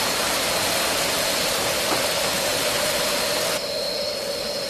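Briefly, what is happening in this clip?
Steady hiss like rushing water or rain.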